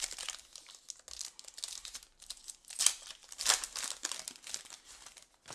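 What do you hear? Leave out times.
Foil wrapper of a Panini football trading-card pack crinkling and tearing as hands pull it open. The sound comes as several short crackly bursts.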